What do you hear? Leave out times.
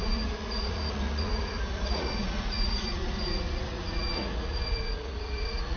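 LGMG CMT96 off-highway mining dump truck driving, heard from inside the cab.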